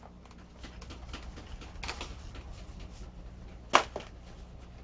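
Handling noises from a foam RC airplane's fuselage and cowl, small clicks and rubs, with one sharp knock about four seconds in as the cowl is set down on the table. A steady low hum runs underneath.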